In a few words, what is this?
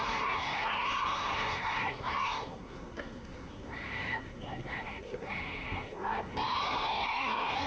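children cheering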